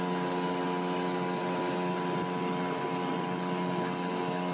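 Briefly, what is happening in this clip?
A 25-horsepower Evinrude outboard motor running steadily at cruising speed, pushing a small boat along, with the rush of water and wind beneath its note.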